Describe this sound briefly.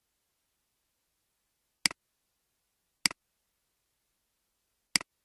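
Computer mouse clicks.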